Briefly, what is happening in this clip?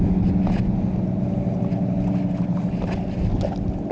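A steady, even engine hum throughout.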